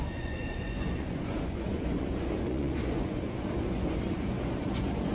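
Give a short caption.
New MBTA Red Line subway cars, built by CRRC, pulling into an underground station.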